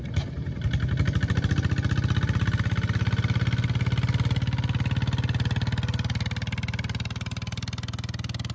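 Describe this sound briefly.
Single-cylinder diesel engines of two-wheel walking tractors running steadily under load as they haul trailers of rice sacks.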